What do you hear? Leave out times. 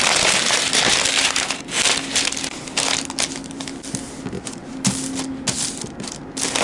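Parchment baking paper being folded, creased and handled, crinkling in loud irregular bursts.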